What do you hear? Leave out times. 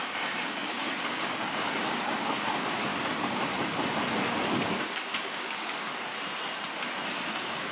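Empty TTX double-stack well cars of a CN intermodal train rolling past.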